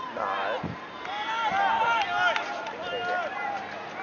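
Several footballers shouting and calling to each other across the ground, high raised voices overlapping, loudest around two seconds in.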